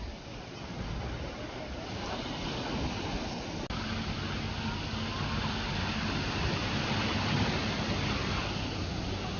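Ocean surf washing onto a sandy beach, a steady rushing noise that jumps abruptly a little louder about three and a half seconds in.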